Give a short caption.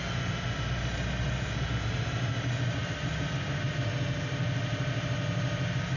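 Corded electric drill mounted in a homemade drill-press stand, running and boring into a metal plate.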